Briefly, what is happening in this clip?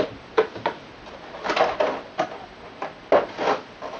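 A small cardboard game box being opened and its contents handled: rustling of card and plastic wrapping with scattered clicks and knocks.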